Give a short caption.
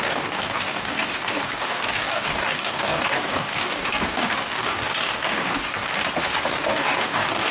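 Steady rain falling, with a dense patter of drops.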